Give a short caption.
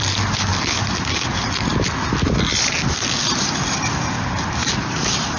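Steel digging knife cutting and levering through grass turf and soil, a string of small crunches and scrapes.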